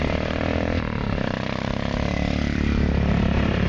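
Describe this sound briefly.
Classic motorcycle engines running, revving and pulling away one after another, with voices in the background.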